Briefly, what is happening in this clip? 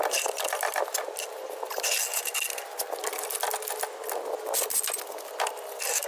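Metal clanks and clinks from a steel jack stand and a hydraulic floor jack being handled and set under a car, with short squeaks from the jack as it is worked.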